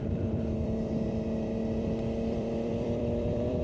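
Motorcycle engine running at a steady pitch through a bend, over a constant rush of wind noise at speed. The pitch rises slowly near the end as the bike accelerates onto the straight.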